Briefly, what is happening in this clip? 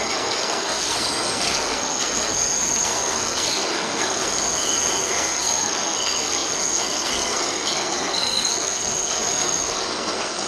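R160B subway train's steel wheels squealing on a curved track as the train runs into the station: very loud, piercing high-pitched screeches held over the rumble of the passing cars.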